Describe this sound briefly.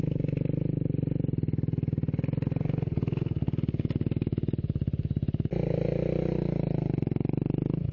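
Suzuki LT-R450 sport quad's single-cylinder four-stroke engine revving hard on a dirt track. Its pitch climbs and drops again and again as the rider opens and closes the throttle.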